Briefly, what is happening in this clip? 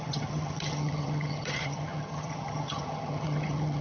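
Close-up chewing of a mouthful of rice and fried egg, with scattered sharp clicks and smacks, over a steady low hum.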